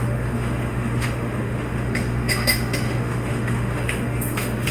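Eating at a table: scattered light clicks and clinks of utensils on dishes over a steady low hum.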